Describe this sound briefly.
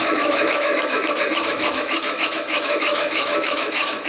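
Nicholson fine-cut round chainsaw file rasping in quick back-and-forth strokes inside the eye of a steel hammer head clamped in a vise, with a steady ringing tone under the strokes.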